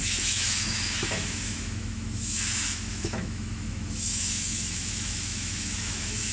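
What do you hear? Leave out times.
Pneumatic assembly machine running.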